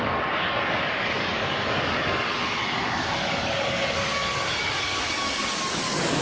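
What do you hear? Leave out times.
Boeing 777-300 airliner's twin turbofan engines on landing approach: a jet roar with steady whining tones that grows louder as the aircraft nears.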